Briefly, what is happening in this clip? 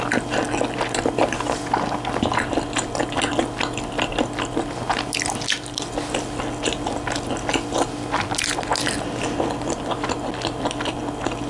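Close-miked eating of chewy, sauce-coated wide Chinese glass noodles.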